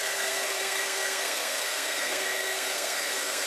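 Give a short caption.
TruCut magnetic drill running under load as it drills into 1-inch steel plate: a steady motor whine over dense grinding noise.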